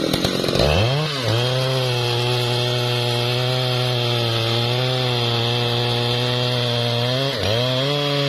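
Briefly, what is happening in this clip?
Large two-stroke Stihl chainsaw running at full throttle while cutting into the base of a thick hardwood trunk. The engine pitch sags and recovers several times as the chain bites into the wood.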